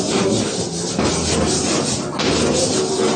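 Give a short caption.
Chalk writing on a blackboard: faint scratchy strokes, with several sharp taps as the chalk strikes the board.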